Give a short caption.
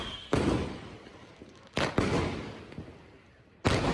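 Multi-shot firework box (cake) firing.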